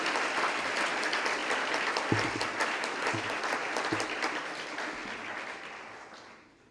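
Audience applauding, a dense patter of many hands clapping that gradually dies away, fading out about six and a half seconds in.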